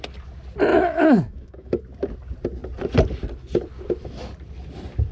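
Irregular knocks and taps on a wooden boat deck while a freshly caught fish is handled, over a low steady hum. About a second in, a short human call slides down in pitch.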